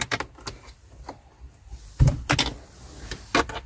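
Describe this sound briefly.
Scattered clicks, taps and light rattles of hands and a screwdriver working at a car's plastic dashboard trim, taking out the screws of the instrument-cluster surround.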